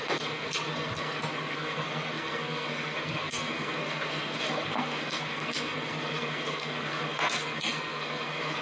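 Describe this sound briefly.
Eating by hand: fingers working rice and curry on a plate.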